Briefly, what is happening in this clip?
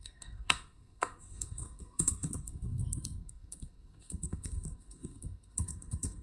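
Typing on a computer keyboard: irregular runs of key clicks with short pauses, and a few sharper, louder keystrokes.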